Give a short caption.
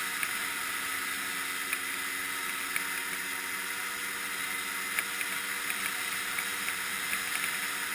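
Yamaha Blaster ATV's two-stroke single-cylinder engine under way.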